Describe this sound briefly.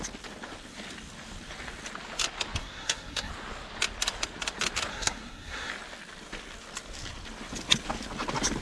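Mountain bike riding down a rough trail.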